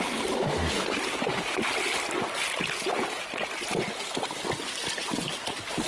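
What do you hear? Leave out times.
A horse wading through a shallow river, its legs splashing through the water with each stride.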